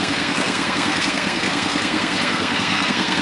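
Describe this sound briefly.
Stationary diesel engine driving an organic fertilizer grinding machine, running steadily throughout.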